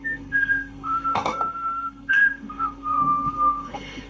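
A woman whistling a slow tune in long held notes over a steady low hum, with a sharp clink about one and a half seconds in and another a second later.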